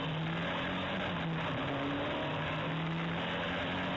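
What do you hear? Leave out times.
A Hillman Imp's rear-mounted four-cylinder engine running hard, heard from inside the cabin, its pitch climbing in steps as the car accelerates.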